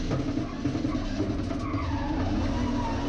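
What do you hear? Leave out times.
BMW E30 rally car's engine heard from inside the cabin, running hard at stage speed.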